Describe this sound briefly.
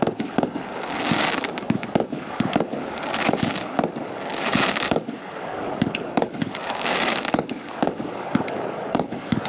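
A 61-shot 20 mm consumer firework battery firing shot after shot, beginning suddenly.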